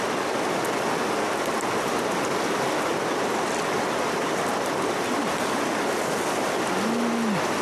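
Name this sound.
river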